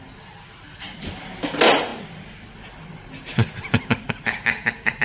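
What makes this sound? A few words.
laughter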